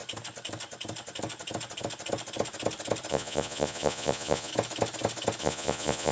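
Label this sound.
model steam engine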